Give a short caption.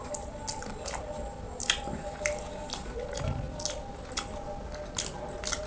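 Close-up eating of kheer, a soft milky rice pudding: faint wet chewing and mouth clicks, with the occasional clink of a metal spoon against a glass bowl.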